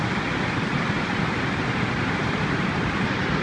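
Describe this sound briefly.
Dense hail pelting a stone-paved street, a steady heavy hiss of countless small strikes.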